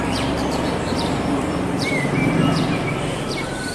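Outdoor street ambience: a steady low hum of city activity, with short high bird chirps scattered through it.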